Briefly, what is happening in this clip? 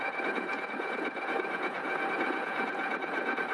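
Ride1up Revv1 e-bike's electric motor whining steadily at full throttle, held at its top speed of about 36 mph, over a rush of wind and road noise.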